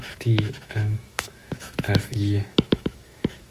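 A stylus tip tapping and scratching on a tablet's glass screen as handwriting and dotted ellipses are written: a quick run of sharp taps, with a man's low murmuring voice in between.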